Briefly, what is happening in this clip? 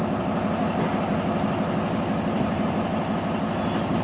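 Northwest 80D crawler crane's engine idling steadily, with a few sharp clicks over it.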